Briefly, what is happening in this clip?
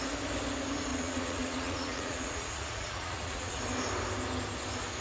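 Steady outdoor background hiss with a faint low drone that comes and goes.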